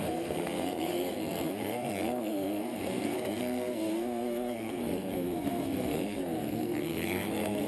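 Motocross race bike's engine at full race pace, heard on board, its pitch rising and falling every second or so as the throttle is worked and gears change.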